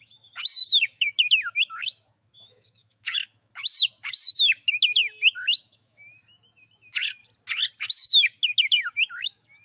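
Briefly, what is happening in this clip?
Oriental magpie-robin singing.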